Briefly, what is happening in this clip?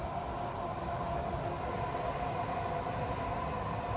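Interior running noise of a Kawasaki–CRRC Sifang CT251 metro train in motion, heard from inside a passenger car.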